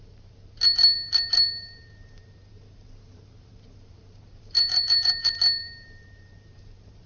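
Bicycle bell rung in two bursts: three dings about half a second in, then a quicker run of about six dings a few seconds later, each ringing out briefly.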